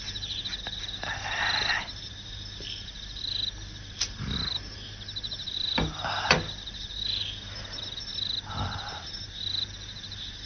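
Crickets chirping in steady rapid trills, with a few soft rustles and several sharp clicks over them.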